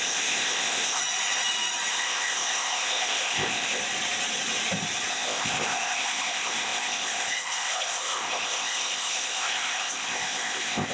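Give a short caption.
Sawmill band saw running and cutting through a sengon (albizia) log as the log is fed along the table. The noise is loud and steady.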